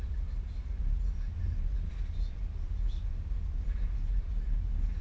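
Steady low rumble of a car driving, heard from inside the cabin: engine and road noise with no breaks.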